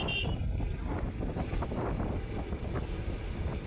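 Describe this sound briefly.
A motorcycle ridden along a road.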